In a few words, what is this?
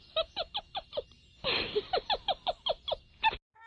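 animal calls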